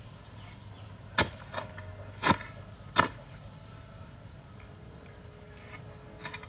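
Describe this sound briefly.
Short-handled hand hoe chopping into dry soil.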